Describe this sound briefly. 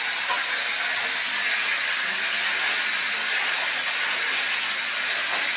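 Steady sizzling hiss of food cooking in a wok on a gas stove.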